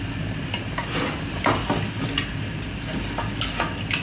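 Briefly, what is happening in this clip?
Wooden spoon stirring a thick cow-leg nihari stew in a large metal pot, with scattered knocks and scrapes of the spoon against the pot.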